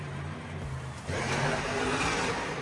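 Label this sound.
monster truck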